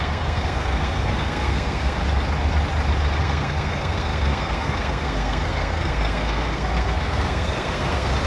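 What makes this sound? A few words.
bus engine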